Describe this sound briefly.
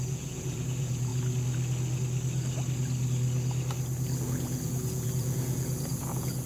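Small, scattered splashes from channel catfish feeding at the surface of a pond. Under them runs a steady low hum, with insects, likely crickets, chirping steadily in the background.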